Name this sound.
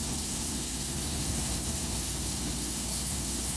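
diesel locomotive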